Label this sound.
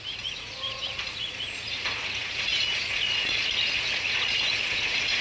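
birds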